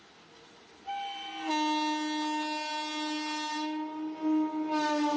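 Indian Railways locomotive horn on a train running through at speed: a short note about a second in, then a long loud blast from one and a half seconds in. The horn's pitch drops slightly near the end as the train passes.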